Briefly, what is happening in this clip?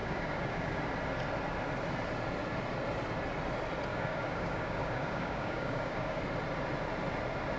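Inside a slowly moving vehicle: steady engine and road noise.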